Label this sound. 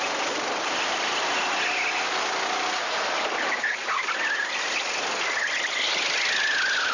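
go-kart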